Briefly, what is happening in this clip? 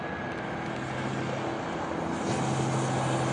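Emergency vehicles passing on the road in several short clips cut together: fire engines and a fire department car going by, with engine and road noise.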